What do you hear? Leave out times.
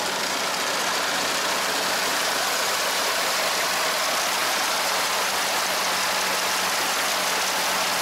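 Kubota ARN460 combine harvester's diesel engine and machinery running steadily while it harvests rice.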